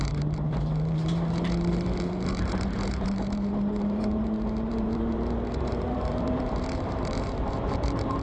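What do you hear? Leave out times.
BMW 325i E90 race car's straight-six engine, heard from inside the stripped, roll-caged cabin under load on track.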